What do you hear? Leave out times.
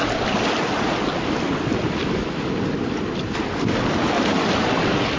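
Small sea waves washing in and breaking against shoreline rocks.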